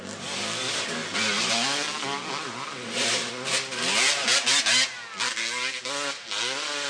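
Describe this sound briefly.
Dirt bike engines revving, their pitch climbing and dropping with the throttle, more than one bike at once.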